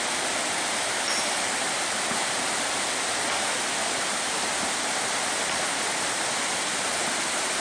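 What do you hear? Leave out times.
Water of a small rocky forest waterfall rushing and splashing down over stones, a steady, unbroken rush.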